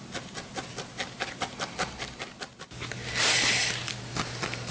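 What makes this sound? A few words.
felting needle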